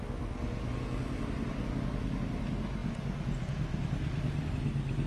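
Supercar engine running as the car drives slowly through a bend, a steady low rumble that grows slightly louder toward the end.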